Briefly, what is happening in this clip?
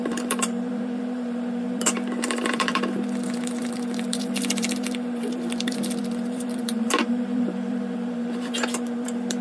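Metal fork clinking and scraping against a small glass bowl while stirring icing sugar and water into a lemon glaze, with sharp taps scattered throughout.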